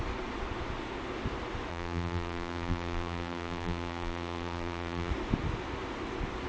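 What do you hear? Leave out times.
Steady whir of an electric room fan, with a few soft knocks.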